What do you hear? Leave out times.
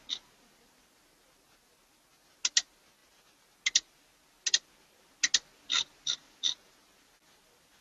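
Computer mouse button clicking about a dozen times at irregular intervals, each click a quick press-and-release pair.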